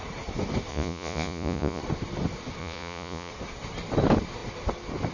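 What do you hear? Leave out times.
Passenger train running on the track, heard from a coach window.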